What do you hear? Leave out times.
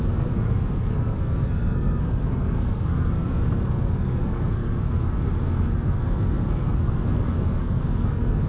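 Inside the cabin of a 2021 SEAT Ibiza 1.0 MPI (80 PS, three-cylinder) at about 140–160 km/h on the motorway, slowly gaining speed. Steady low road and wind noise with the engine's drone underneath.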